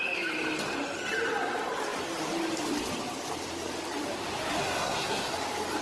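Children's high-pitched voices calling out over the splashing of swimmers in a pool, with the loudest calls near the start and again about five seconds in.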